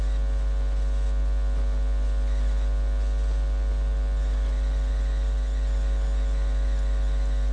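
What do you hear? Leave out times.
Steady electrical mains hum: an unbroken low drone with a row of steady higher overtones above it.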